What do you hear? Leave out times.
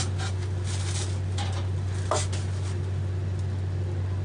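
Steady low hum.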